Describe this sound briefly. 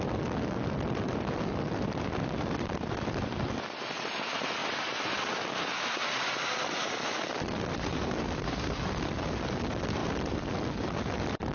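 Loud wind rush and road noise from a vehicle moving at highway speed, with wind buffeting the microphone.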